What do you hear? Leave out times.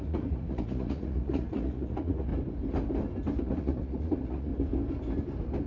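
Railroad car of the White Pass railway rolling along the track, heard from its open end platform: a loud, steady rumble of wheels on rail with many small clicks and knocks.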